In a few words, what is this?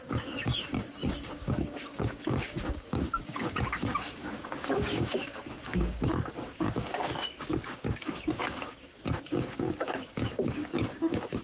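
pig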